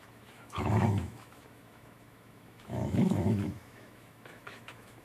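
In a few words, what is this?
dog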